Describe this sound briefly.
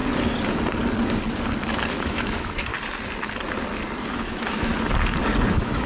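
Trek Fuel EX 8 XT full-suspension mountain bike rolling down a dirt and gravel trail: tyre noise over the ground, knocks and rattles of the bike over roots and stones, and wind buffeting the microphone.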